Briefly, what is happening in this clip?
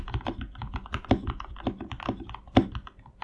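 Typing on a CM64 60% hot-swap mechanical keyboard fitted with Gateron Yellow linear switches and PBT cherry-profile keycaps: a fast, uneven stream of key clacks with a couple of brief pauses.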